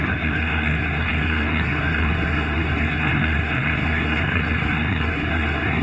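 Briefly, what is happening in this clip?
Off-road trophy truck's engine running steadily as the truck drives at low road speed.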